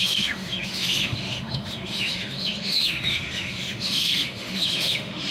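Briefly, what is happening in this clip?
A flock of common mynas calling, many short calls overlapping without a break.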